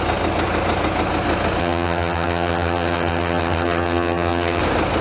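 An engine running steadily at idle, an even mechanical drone with a fast low pulse that doesn't change.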